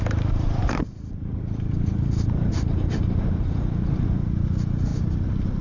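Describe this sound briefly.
Honda ADV scooter's engine running steadily at low speed on a downhill ride.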